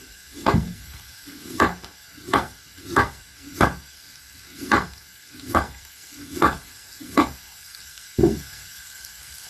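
Kitchen knife slicing a carrot into rounds on a plastic cutting board: about nine sharp chops, one every second or less, followed by a duller knock near the end.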